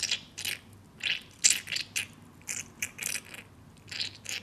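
Plastic cleaning pipette of a Pilot Parallel pen squeezed over and over while fitted to the nib, giving short, uneven crinkly, scraping bursts, a few each second, as water is forced through the nib to flush out ink.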